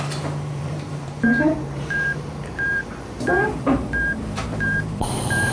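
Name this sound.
heart monitor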